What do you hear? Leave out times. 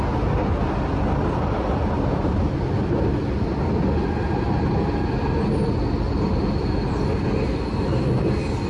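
Cabin noise of a Kawasaki–Nippon Sharyo C751B metro train running between stations: a steady rumble of wheels on rail, with faint steady high tones over it.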